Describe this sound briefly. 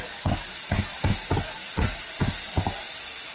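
Computer keyboard keystrokes typing a word.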